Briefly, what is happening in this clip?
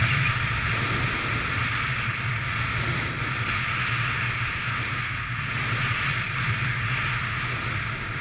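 Steady rushing noise of skiing downhill: skis sliding over groomed corduroy snow, with wind blowing over the camera worn by the skier.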